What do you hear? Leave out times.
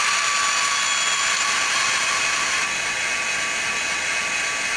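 Model locomotive's Digitrax SDH164D sound decoder, loaded with the SD40-2 sound file, playing the diesel dynamic brake sound through its small speaker.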